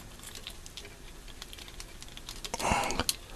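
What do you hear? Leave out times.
Small sharp clicks and taps of plastic model kit parts being handled and pressed together while wiring is fitted, irregular.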